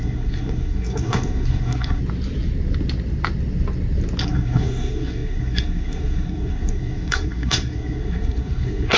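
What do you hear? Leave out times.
Small clicks and taps of hands handling a radio-controlled car's plastic wheel and the parts of its hub.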